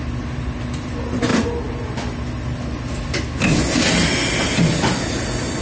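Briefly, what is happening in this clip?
Kintetsu 6432-series electric train standing at a station, its onboard equipment humming steadily.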